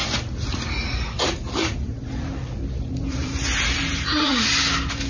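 Gloved hands scooping and packing crusty snow into a plastic cup, with two sharp clicks about a second in. Near the end, a louder short breathy vocal sound with a falling pitch.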